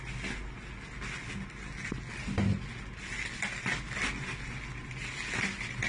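Scissors snipping through a plastic mailer bag, with the plastic crinkling and rustling as it is pulled open, broken by scattered clicks and one sharp knock about two seconds in.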